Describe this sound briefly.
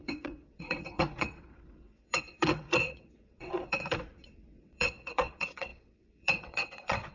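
Packaged food being put into a refrigerator by hand.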